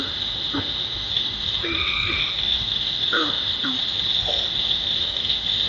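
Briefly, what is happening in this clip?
Night swamp chorus: frogs keep up a steady high-pitched trilling, with a scatter of short, low calls over it.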